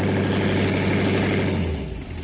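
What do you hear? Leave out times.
CSV CR8's 6.2-litre LS3 V8, breathing through Kooks headers and a Magnaflow 3-inch exhaust, idling and creeping at low revs.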